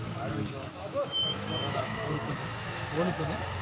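A man talking into a handheld interview microphone over steady background noise.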